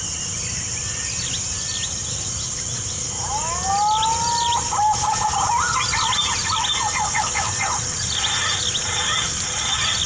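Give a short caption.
Green pigeon (punai) calls played from a bird caller as a lure.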